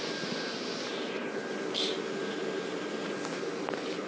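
Steady drone of the electric blower fans that keep inflatable Christmas decorations up, with a faint hum in it. A short hiss comes about two seconds in, and a single click near the end.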